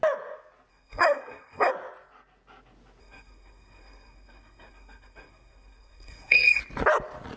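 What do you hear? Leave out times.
Dogs barking in short single barks.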